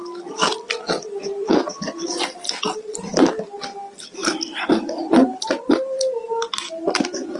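Crushed green ice being chewed, a mouthful crunching in many irregular sharp crunches. A faint wavering tone sounds underneath.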